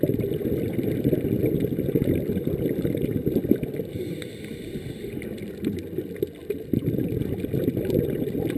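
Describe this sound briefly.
Scuba diver breathing underwater through a regulator.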